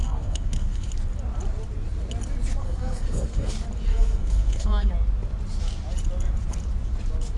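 Background chatter of several people talking quietly, with scattered light clicks and a steady low rumble underneath.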